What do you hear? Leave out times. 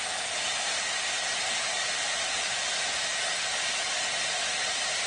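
Handheld electric appliance with a small motor and rushing air running steadily at one constant pitch with a faint whine, starting and stopping abruptly.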